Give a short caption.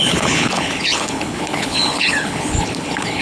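Small birds chirping over open bush ambience.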